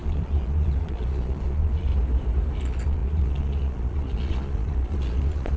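Steady low rumble inside a moving cable car gondola as it rides along the cable, with a few faint clicks and one sharp tick near the end.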